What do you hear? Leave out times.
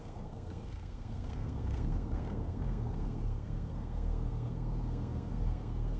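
Car driving up the ramp onto a ferry's vehicle deck.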